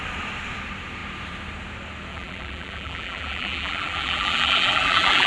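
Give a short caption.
Toll-road traffic: steady tyre and engine noise of cars travelling along the carriageway.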